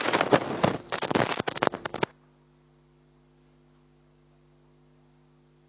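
Loud crackling static with a steady high whine, cut off abruptly about two seconds in. What is left is a faint, steady electrical hum on the audio line.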